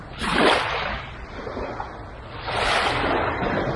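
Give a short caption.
Gentle surf on a sandy beach.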